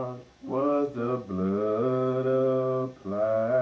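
A man singing a hymn unaccompanied, in slow phrases with drawn-out notes and a long held note in the middle.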